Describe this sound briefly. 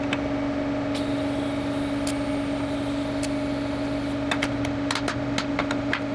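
Scattered clicks and knocks of metal parts being handled over a steady two-pitch hum.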